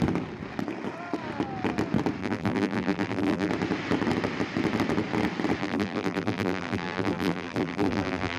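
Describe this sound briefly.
Fireworks display.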